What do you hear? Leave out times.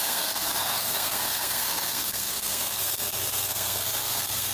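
Chicken wings sizzling steadily on a grill, freshly covered with melted butter.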